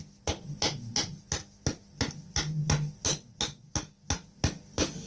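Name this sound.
screwdriver tapping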